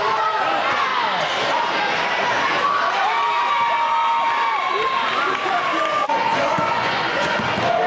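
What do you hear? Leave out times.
Basketball game sounds in a gym: a ball bouncing on the hardwood floor under a steady mix of spectators' and players' voices.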